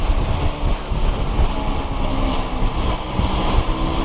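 Steady wind rumble on the microphone while riding a SYM VF3i 185 scooter, its single-cylinder engine running steadily underneath.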